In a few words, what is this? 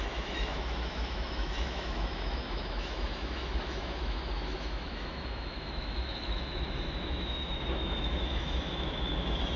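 diesel locomotive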